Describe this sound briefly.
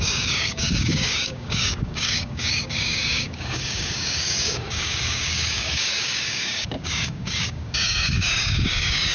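Aerosol can of Slick Products shine-and-protectant spray being sprayed.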